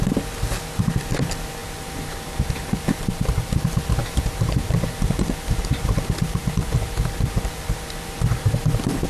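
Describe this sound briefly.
Typing on a computer keyboard: irregular runs of key taps and clacks with short pauses, over a faint steady electrical hum.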